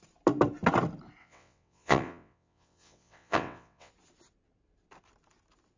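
Heavy wooden slabs and a plank knocking down onto a wooden workbench: a quick run of three or four knocks about half a second in, two more single knocks a little over a second apart, then a few lighter taps as the wood is shifted.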